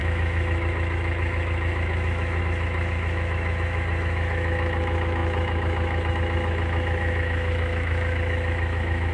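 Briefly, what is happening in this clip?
Diesel engine of a Schwing Stetter SLM 4000 self-loading concrete mixer running steadily at idle, heard from inside the cab: a deep even hum with a steady high whine over it.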